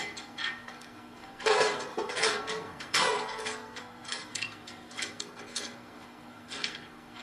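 A band saw blade being worked through the guides and onto the upper wheel of a cast-iron band saw: a run of light metallic clicks and rattles, with three louder ringing clanks about one and a half to three seconds in.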